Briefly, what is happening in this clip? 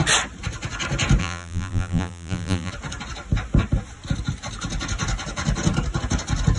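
Chisel-tip glue pen scribbling over the edge of a paper die-cut frame: faint, quick, irregular scratching strokes of the pen tip on card.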